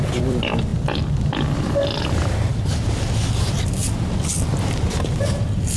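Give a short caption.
Fake fart sounds from a prank fart machine, low and wavering, beside a man talking.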